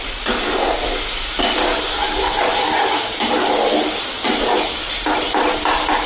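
Wooden spatula stirring and scraping a thick spice paste in a kadai, the paste sizzling as it fries down, with irregular knocks of the spatula against the pan that come more often in the second half.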